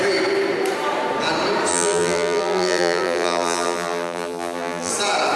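Voices shouting and calling out across a sports hall, drawn out in long calls rather than conversational speech.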